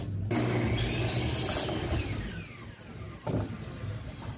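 Aluminium sliding-window frame being handled: a sudden metallic scrape and clatter about half a second in that fades over a couple of seconds, then a short knock later on.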